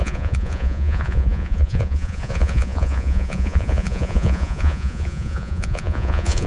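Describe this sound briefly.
Wind buffeting the microphone of a camera on a moving mountain bike, with the rattle and crunch of the tyres and bike over the trail.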